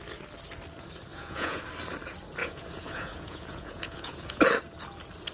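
A man eating close to the microphone: slurping and sucking at saucy pieces of bullfrog, with scattered small clicks of chopsticks and lips, and one short, loud burst from the mouth or throat about four and a half seconds in.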